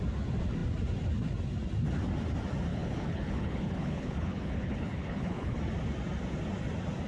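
Waves breaking and surf rushing, a steady roar of noise with a heavy rumble from wind buffeting the microphone, swelling a little about two seconds in.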